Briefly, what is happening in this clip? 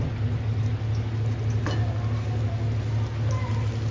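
Cassava pastels sizzling as they shallow-fry in a little oil in a metal wok.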